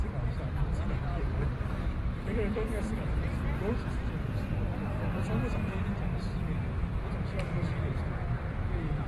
中正區幸福里, Taipei City - Street Forum
Walking through the site in protest, Traffic Sound, People and students occupied the Legislature, A group of students and university professors sitting in the park solidarity with the student protest movement
Binaural recordings
Taipei City, Taiwan, 21 March 2014, 21:47